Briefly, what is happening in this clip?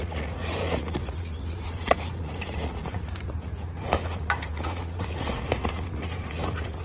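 Unboxing handling: cardboard box flaps and a fabric carry bag rustling, with several sharp clicks and knocks as a folding metal card-type camping stove is taken out.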